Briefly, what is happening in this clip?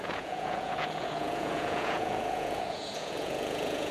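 Kart engine heard from the driver's seat, its pitch rising under acceleration on the straights and dropping off into the corners, over and over.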